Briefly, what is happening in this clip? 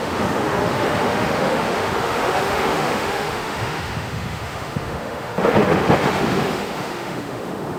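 Sea surf breaking and washing up a sandy beach.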